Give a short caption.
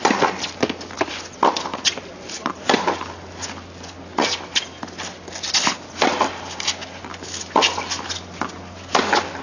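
Tennis rally on a hard court.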